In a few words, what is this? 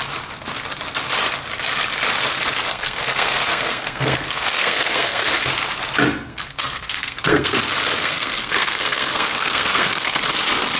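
wrapping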